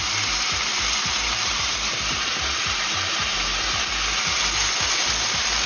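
Jasmine rice and olive oil sizzling steadily in a hot pot as spoonfuls of tomato sauce go in.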